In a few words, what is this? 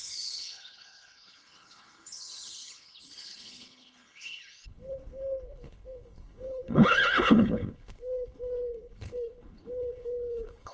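animal calls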